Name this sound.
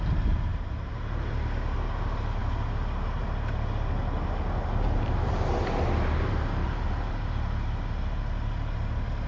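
truck engine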